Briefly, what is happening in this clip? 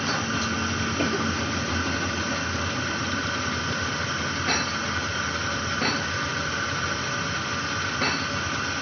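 A steady machine hum with hiss runs throughout.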